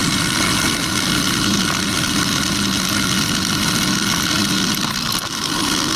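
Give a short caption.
Metal lathe running steadily while turning aluminium bar into small rivets, a loud machine drone with several held tones.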